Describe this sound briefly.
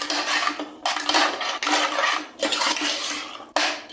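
Metal spoon scraping and stirring wet masala paste against the bottom and sides of a pressure cooker pot.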